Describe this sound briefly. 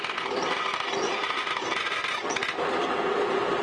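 An angle grinder with a sanding disc runs against a wooden board, its motor pitch wavering under load.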